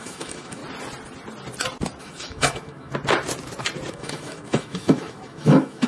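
Handling noises of someone settling at a desk: a few steps, then a backpack set down on a chair and a plastic folder moved on the desktop. They come as scattered light knocks and rustles, the loudest about three and five and a half seconds in.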